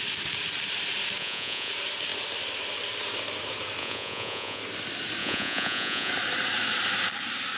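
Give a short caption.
TOMIX N-gauge model trains running on track.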